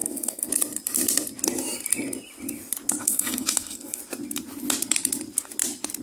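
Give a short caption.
Small campfire crackling and popping as air is blown onto its embers through a homemade tree-bark tube blower, a low rushing blow heard again and again while the fire flares up.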